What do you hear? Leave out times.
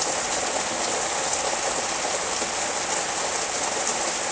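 Steady heavy rain falling on the leaves of garden trees and shrubs, an even, unbroken hiss.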